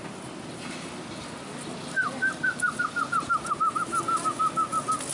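A bird calling: a fast run of short notes, about five or six a second, the series falling slightly in pitch. It starts about one and a half seconds in and lasts about three seconds.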